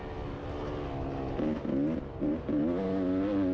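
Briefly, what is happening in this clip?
Yamaha YZ motocross bike's engine revving up and down over and over as the throttle is opened and closed around the track, its pitch climbing sharply and dropping many times.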